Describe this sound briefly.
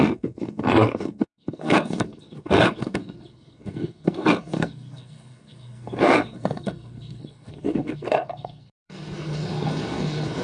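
Manual food chopper worked in quick strokes.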